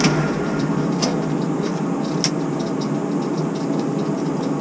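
Steady electric-motor hum of a tower crane's drives heard from inside the operator's cab, with a few light clicks about a quarter second, one second and two and a half seconds in.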